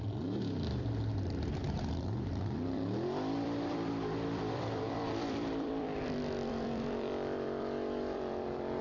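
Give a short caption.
Mega truck engine held at high revs, a steady loud drone as the truck pushes through a mud pit.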